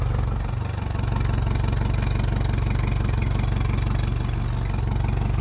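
Mercury outboard motor idling steadily out of the water while being flushed with fresh water through a garden hose, a stage in rinsing the salt out of its cooling system after use at sea.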